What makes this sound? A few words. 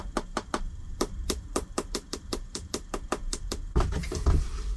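tapping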